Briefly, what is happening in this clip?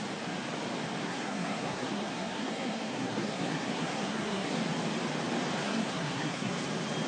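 Steady rushing of wind and water with a low machinery hum, heard from the open deck of the steamship Badger while it is underway. The hum.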